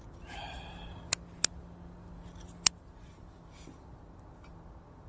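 Camp cooking gear and a plastic oil bottle being handled: a brief squeak about half a second in, then three sharp clicks over the next couple of seconds.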